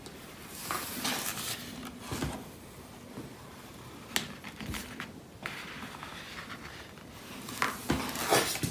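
Soft paper rustling and scraping as a white paper pop-up card is handled and folded shut, its cut-paper mechanisms collapsing flat, with a single sharp click near the middle.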